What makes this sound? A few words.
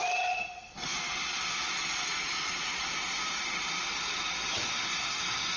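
steam locomotive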